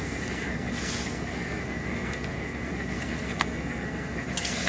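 Rollback tow truck's engine idling steadily, with a thin steady whine over it. There is a sharp metallic click about three and a half seconds in and a softer one near the end.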